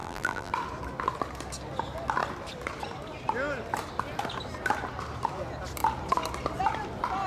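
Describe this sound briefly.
Pickleball paddles striking a plastic pickleball during rallies: repeated sharp clicks at irregular intervals, with voices chattering in the background.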